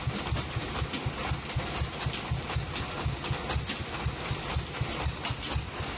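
Bandsaw mill's engine idling with an even low beat, about four to five a second, and a few sharp knocks near the end as wooden mallets strike the log carriage's clamps.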